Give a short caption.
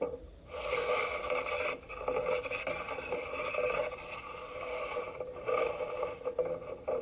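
Zebra dove (perkutut) cooing in loud, rhythmic bouts of rapid staccato notes.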